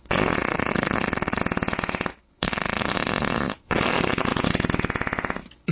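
Three long, loud, rapidly fluttering farts in quick succession, with short breaks between them, followed by a brief vocal sound near the end.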